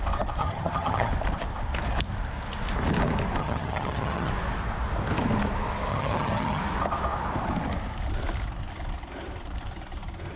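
Bicycle rolling on a loose gravel and sand dirt road: steady wind rumble on the microphone with tyre crunch and scattered clicks and rattles from the bike.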